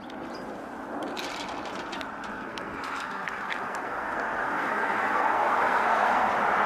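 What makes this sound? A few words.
traffic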